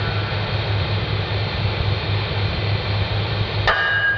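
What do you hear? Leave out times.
Dark ambient noise drone.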